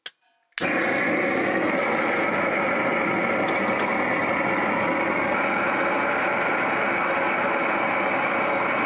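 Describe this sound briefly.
Gas torch burner running steadily with its flame under a steel pan of liquid.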